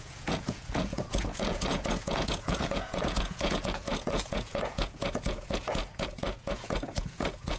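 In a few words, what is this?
cleaver chopping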